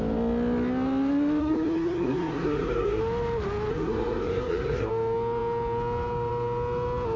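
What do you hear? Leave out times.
BMW M1000RR superbike's inline-four engine at race pace, revving up through the gears on the straights and dropping revs for the corners several times, over steady wind rush.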